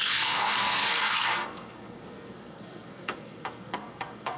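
Espresso machine steam wand hissing loudly into a cup of milk while frothing it, shut off abruptly about one and a half seconds in. After that, a few light clicks or taps.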